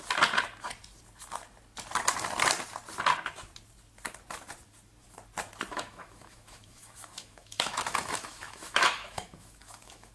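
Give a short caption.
A deck of tarot cards being shuffled by hand.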